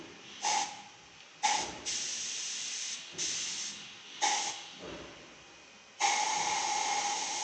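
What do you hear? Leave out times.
Manual electrostatic spray gun spraying water-based paint: a hiss of air and paint in short blasts.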